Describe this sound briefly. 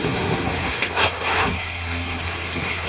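Lamb and vegetable stir-fry sizzling in a hot wok while a metal slotted spoon stirs and tosses it.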